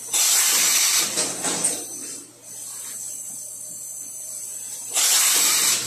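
Steam garment press blowing steam into a cloak laid over its buck: two loud bursts of hissing steam, each about a second long, some five seconds apart, over a steady low hum.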